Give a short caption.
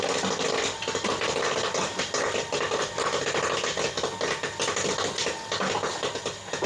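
Popcorn popping rapidly in an electric-stirred popcorn pan on a gas burner, a dense crackle of pops with popped corn tumbling over the rim into the glass cabinet, over a steady hum.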